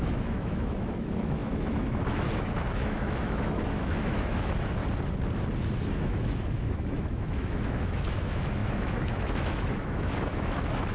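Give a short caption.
Snowmobile running steadily along a trail, its engine and track noise mixed with wind buffeting on the camera microphone, loud throughout.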